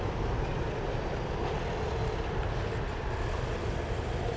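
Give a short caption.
City traffic heard from a moving bicycle.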